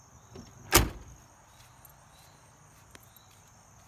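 A car door of a 1988 Cadillac Fleetwood Brougham shut once with a single loud slam about a second in, with a faint steady chirping of crickets behind it.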